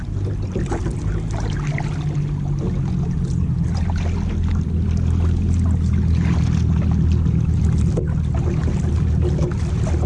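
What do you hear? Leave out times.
Kayak paddles dipping and splashing in a fast-flowing river.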